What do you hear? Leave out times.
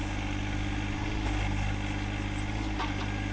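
John Deere 1025R compact tractor's three-cylinder diesel engine running steadily.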